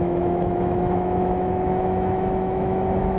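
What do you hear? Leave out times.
Motorcycle engine running under way, its pitch slowly rising and falling with the throttle.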